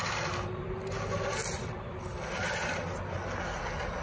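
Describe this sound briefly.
RC crawler truck's motor running in repeated surges as its tyres spin and scrape through loose sand.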